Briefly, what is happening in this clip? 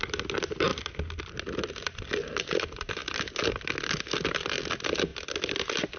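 Plastic mixing bucket squeezed and flexed by hand, the cured epoxy lining inside cracking and releasing from the walls and bottom.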